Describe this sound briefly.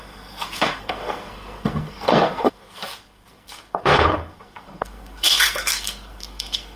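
A string of separate kitchen handling sounds: knife cuts through bananas onto a wooden cutting board, and ingredients dropped and tipped into a plastic blender jar, with short taps, knocks and rustles one after another.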